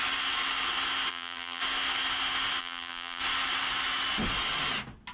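Ryobi cordless drill running at a steady speed with a constant motor whine, its bit cutting a small hole through a thin metal part. It stops about five seconds in, once the bit is through.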